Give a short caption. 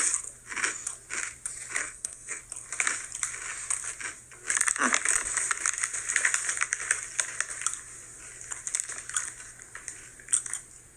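Original Sun Chips crunching as they are chewed.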